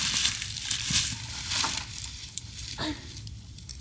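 Footsteps crunching and rustling through dry leaf litter and dead grass, a series of uneven steps that die down near the end.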